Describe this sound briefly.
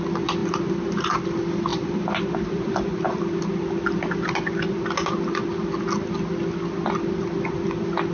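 Corgi puppy chewing and gnawing on a treat held in a hand: irregular crunches and clicks of teeth, a few louder ones here and there. A steady low hum runs underneath.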